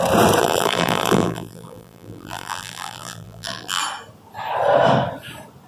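Rustling and scuffing as a small dog shifts on a shaggy chenille mat and is handled. The loudest burst comes about a second in, followed by a few shorter, softer ones.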